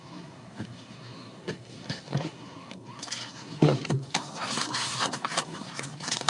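A book page being handled and marked in pencil against a slotted ruler: scattered light taps and clicks, the loudest about three and a half seconds in, with a paper rustle a little past the middle.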